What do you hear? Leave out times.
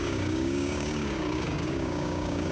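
Dirt bike engine heard from onboard, its revs rising and falling constantly with the throttle over rough, muddy ground.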